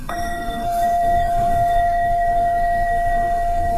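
A singing bowl struck once about a quarter-second in, then ringing on with a steady, sustained tone of several pitches.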